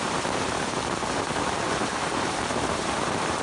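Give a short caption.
Heavy rain pouring down steadily: a dense, even hiss of drops hitting grass, pavement and the road.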